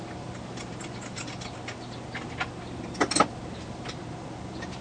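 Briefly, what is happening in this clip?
Metal hand tools clicking and knocking at a car engine's spark plug wells during a spark plug change.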